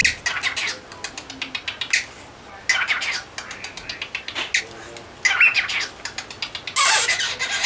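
Cockatiel chirping and chattering in short calls, with runs of rapid clicking between them and a louder burst about seven seconds in.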